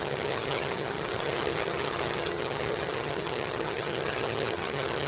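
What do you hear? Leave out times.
Steady rushing wash of distant ocean surf, an even hiss with no single breakers standing out.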